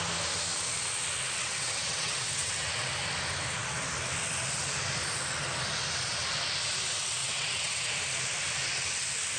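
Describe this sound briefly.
Steady hissing roar of a Boeing 787 Dreamliner's jet engines as the airliner rolls along the runway.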